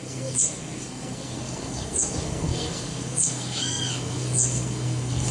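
Bananaquit giving thin, very high call notes, each a quick downward slide, about once a second, five times. One lower, arched chirp comes about three and a half seconds in, over a steady low hum.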